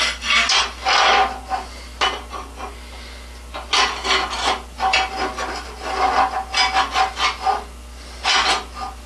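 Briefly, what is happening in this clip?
Steel treadle bars, bolts and frame parts of a treadle grinder being handled and fitted together by hand: irregular metal clinks, rattles and scrapes, with a short metallic ring now and then.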